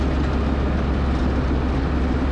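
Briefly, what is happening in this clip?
Excavator's diesel engine running steadily under digging and loading work, a deep even hum.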